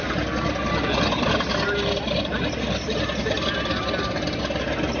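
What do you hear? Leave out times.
Bell 47 helicopter running steadily on the ground, its engine and rotor turning ahead of lift-off, with people talking over it.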